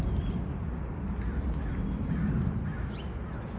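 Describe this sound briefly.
Birds chirping.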